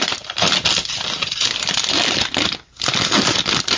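Clear plastic wrapping on a Pokémon card First Partner Pack crinkling as it is handled, in dense irregular crackles with a brief pause near three seconds.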